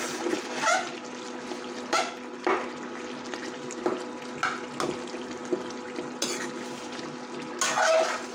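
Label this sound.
stirring spoon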